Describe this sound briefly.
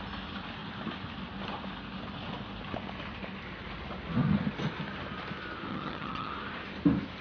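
Cotton cloth rustling and being handled, a steady hiss of noise.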